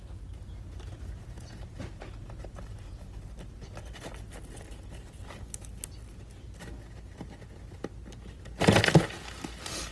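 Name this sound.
snake strike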